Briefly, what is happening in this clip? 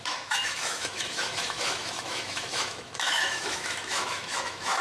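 Onion-tomato masala sizzling as it is roasted (bhuna) on a high gas flame, while a flat metal spatula stirs and scrapes it around a metal pot in repeated strokes.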